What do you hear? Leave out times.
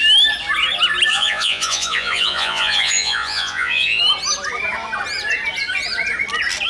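Caged white-rumped shamas (murai batu) singing a continuous, varied stream of rapid whistles and chattering notes, with many songs overlapping.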